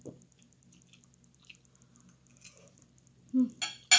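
Eating at the table: a metal fork on a ceramic plate, mostly faint, with two short, loud scrapes close together near the end.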